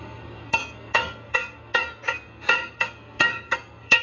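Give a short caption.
Hammer blows on the steel of a ship's mooring winch during a brake-lining renewal.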